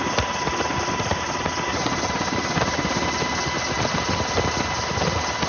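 Steady rotor and engine noise of an aircraft in flight, heard from on board, with a fast low pulsing and a thin steady high tone running through it.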